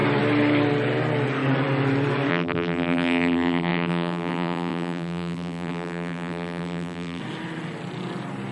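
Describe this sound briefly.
Engines of racing saloon cars revving hard on a dirt autocross track, with pitch rising and falling and loudness swelling as cars pass.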